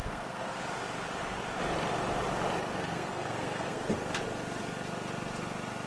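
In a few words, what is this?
aircraft engine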